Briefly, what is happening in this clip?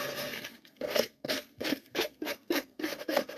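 Leftover brown sugar and barbecue rub sliding out of a plastic bowl with a short hiss.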